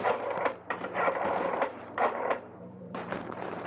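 A telephone being dialled: the dial is turned and whirs back several times in a row, a rattling mechanical sound repeated with short gaps.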